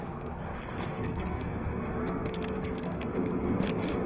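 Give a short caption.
A small safety box cutter slicing through packing tape along a cardboard box seam: scattered scraping and small clicks over a steady low hum.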